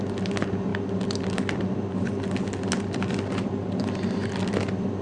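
Clear plastic album sleeves crinkling and rustling as they are handled and turned, with scattered small ticks, over a faint steady hum.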